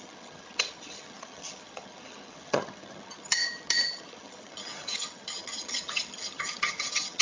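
A metal fork clinking against a ceramic bowl: a few separate clinks, then from about four and a half seconds in, fast repeated tapping and scraping as it stirs paint into foamy bubble solution.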